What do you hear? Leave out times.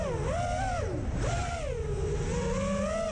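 Demon RC Aura FPV drone's motors and propellers whining.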